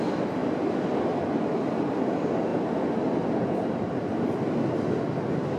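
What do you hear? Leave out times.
Steady rumble inside an R160A-1 subway car running on the rails, with a few light clicks of the wheels over the track.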